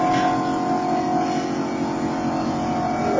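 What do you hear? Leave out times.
Paint spray gun hissing in three long bursts as it sprays shading paint along a card stencil held against the wall. Under the bursts is a steady motor hum with several pitched tones, starting just after the first burst.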